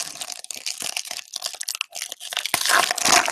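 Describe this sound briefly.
Foil wrapper of a Panini Select football card pack being torn open and crumpled as the cards are pulled out.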